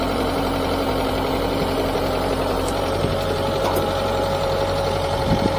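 Diesel engine of a Takeuchi compact track loader running steadily while it works its pallet forks.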